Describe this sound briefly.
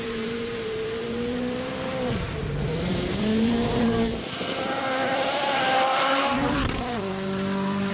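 Hyundai i20 N Rally1 Hybrid rally car's engine driven hard on a gravel stage, revving up and falling back through gear changes.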